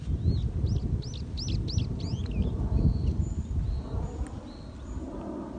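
A small bird singing: a quick run of about seven high chirps that rise and fall, then a few short high whistles. A low rumble runs underneath.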